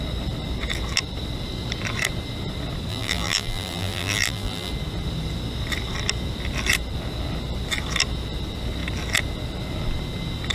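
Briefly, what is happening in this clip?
Underwater sound from a camera rig on the seabed.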